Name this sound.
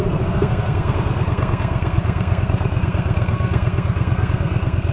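motorcycle engine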